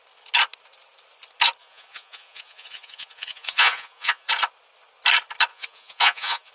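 Hand snips cutting a shape out of a small sheet-steel repair piece: a string of short, sharp, irregularly spaced clicks, busiest around the middle.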